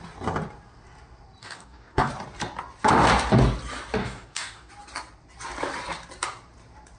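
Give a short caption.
A cardboard keyboard box being handled as its printed paper sleeve is slid off: irregular knocks, scrapes and rustles of card against card, with a few heavier thuds.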